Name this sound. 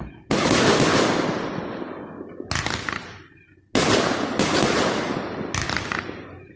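fireworks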